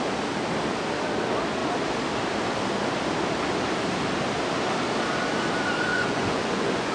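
Yosemite Falls in torrential late-spring flow: a steady roar of falling water and spray.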